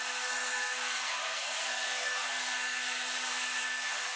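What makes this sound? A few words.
hair dryer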